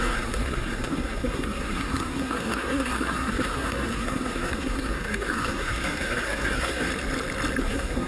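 Jet ski running slowly under tow load, a faint steady engine drone with water washing.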